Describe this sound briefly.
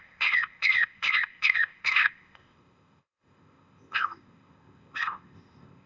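Grey francolin calling.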